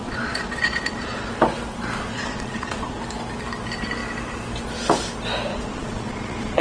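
A drinking glass lifted and set back down on a tabletop, with a few light clinks and knocks. Near the end, a short loud burst of voice.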